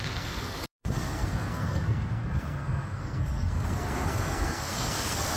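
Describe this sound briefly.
Small waves breaking and washing up a shingle beach in a steady, swelling surf, with wind rumbling on the microphone.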